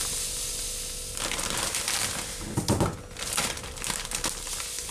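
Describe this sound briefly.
Granulated sugar poured from a plastic bag into a plastic measuring cup and emptied into a steel pot: the hiss of running sugar grains and the crinkle of the bag come in several bursts.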